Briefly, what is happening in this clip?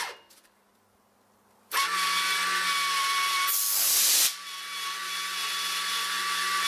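High-voltage substation disconnector switching with arcing: a steady high whine.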